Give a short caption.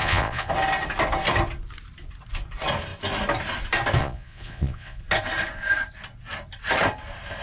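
Aluminium ladder being taken down and moved about inside a wooden cubicle: a series of knocks and clatter, with stretches of scraping against the timber.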